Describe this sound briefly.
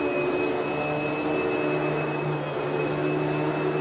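Vacuum cleaner switched on.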